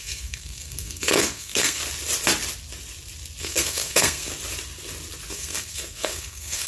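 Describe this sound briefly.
Bubble wrap crinkling as packing tape is cut off it with a box cutter, in irregular sharp crackles and rustles.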